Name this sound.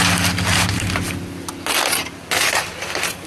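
aluminium foil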